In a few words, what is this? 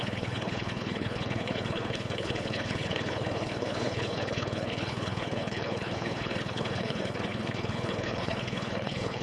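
miniature locomotive engine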